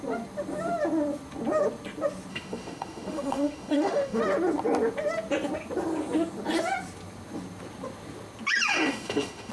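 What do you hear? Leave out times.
Chihuahua puppies making a string of small growls and squeaky yaps as they wrestle in play.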